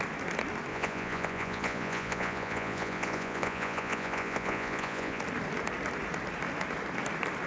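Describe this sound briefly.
Audience applauding steadily, many hands clapping at once in an even, unbroken wash.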